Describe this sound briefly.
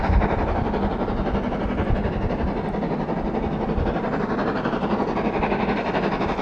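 LMS Jubilee class three-cylinder steam locomotive 45690 Leander approaching under steam with a train, its sound growing steadily louder as it draws nearer.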